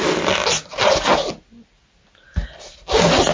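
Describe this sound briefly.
Breaths blown hard into a latex balloon to inflate it: several long puffs of rushing air with short pauses between them.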